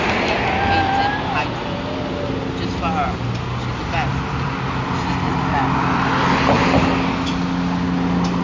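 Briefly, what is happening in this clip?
City street traffic: cars passing on the road.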